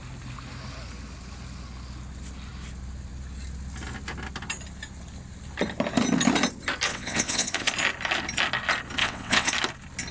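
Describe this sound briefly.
Low, steady hum of a boat's outboard engine running.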